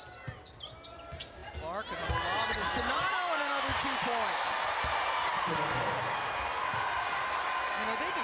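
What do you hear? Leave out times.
Basketball dribbled on a hardwood arena court amid on-court game sounds.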